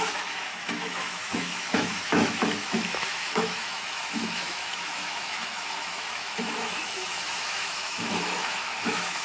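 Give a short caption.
Minced meat and garlic sizzling steadily in hot oil in a frying pan as the mince is browned.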